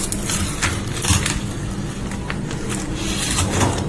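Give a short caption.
Wooden spatula pressing and spreading sticky peanut-and-jaggery candy mixture into a greased steel tiffin box, giving irregular light taps and scrapes against the metal in scattered clusters.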